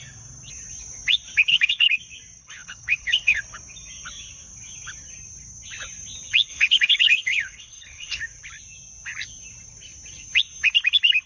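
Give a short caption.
Red-whiskered bulbul singing.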